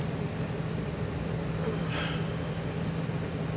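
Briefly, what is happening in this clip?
A steady mechanical hum with a constant low tone and a noise haze underneath, unchanging throughout.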